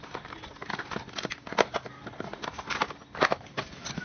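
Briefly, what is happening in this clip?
Clicks and rustling of hands handling the plastic housing and parts of a mini pressure washer.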